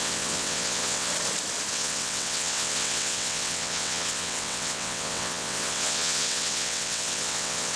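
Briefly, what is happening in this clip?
Sea surf washing over a rocky shore: a steady rushing hiss that swells louder now and then as waves break.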